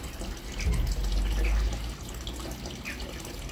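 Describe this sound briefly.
Pond water running steadily from a return pipe and splashing into a koi pond.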